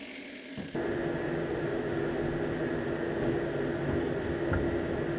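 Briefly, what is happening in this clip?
Power tools working metal in a montage of short stretches, a benchtop drill press drilling among them. A few faint handling clicks come first.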